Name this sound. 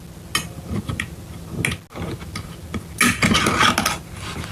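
spatula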